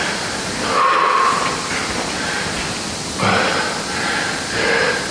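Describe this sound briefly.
A man's breathing under exertion during lateral lunges.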